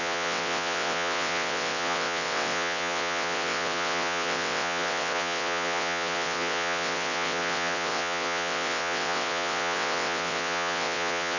Soundscapes > Nature
Small waterfall in Therma, Ikaria, Greece.